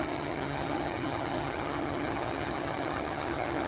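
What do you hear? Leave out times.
River water rushing steadily over rocks and shallow rapids.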